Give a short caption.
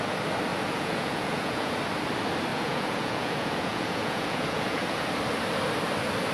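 Rushing whitewater of a mountain river pouring over rapids and falls through a rock gorge: a steady, unbroken rush of water.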